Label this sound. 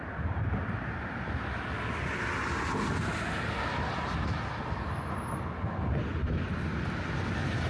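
traffic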